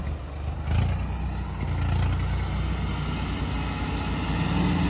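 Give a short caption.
Diesel engines of two tractors, a John Deere 5210 among them, labouring under load as they pull against each other in a tug-of-war.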